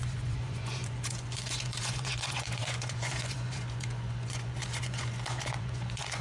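Wax-paper wrapper of a 1986 Topps baseball card pack crinkling and tearing as it is opened, in a run of quick, irregular rustles over a steady low hum.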